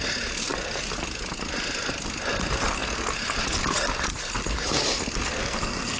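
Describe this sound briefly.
A 2021 Giant Reign Advanced Pro 29 full-suspension mountain bike riding down rocky, rooty singletrack: tyres rolling over dirt and rock, with frequent knocks and rattles from the bike.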